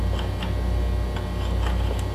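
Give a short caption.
Thread chaser file scraping and clicking on the damaged threads of a quad's spindle, a scatter of light irregular ticks as it is worked around to clean up cross-threading, over a steady low hum.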